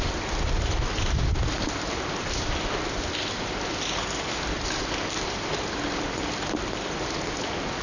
Carrer de Joan Blanques, Barcelona, España - Rain13042020BCNLockdown
Rain field recording made in the morning during the COVID-19 lockdown. Recorded using a Zoom H2. Raw field recording, no edition.